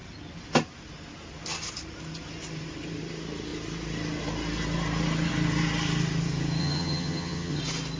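A motor vehicle's engine running past, a low hum that swells to a peak about five and a half seconds in and then eases off. A sharp click sounds about half a second in.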